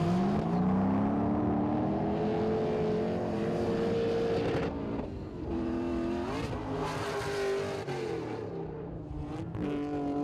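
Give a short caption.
Drift car engine revving hard, its pitch swinging up and down again and again as the throttle is worked, over the hiss and squeal of tyres sliding.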